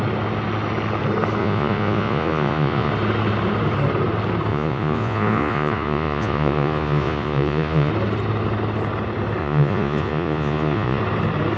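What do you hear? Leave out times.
Swiss Air Force Puma helicopter flying low along the mountainside, its rotor and turbines running steadily with a constant low hum.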